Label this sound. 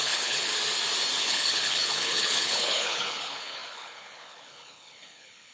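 power sander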